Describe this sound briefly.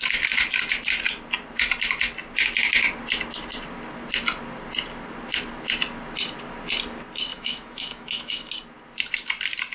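Typing on an E-Element Z88 mechanical keyboard fitted with Outemu Blue clicky switches: a fast, irregular stream of sharp keystroke clicks with a few short pauses.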